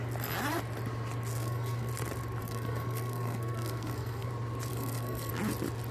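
Rustling and light scraping of a phone being handled and moved about against clothing, over a steady low hum, with a faint steady tone through the middle seconds.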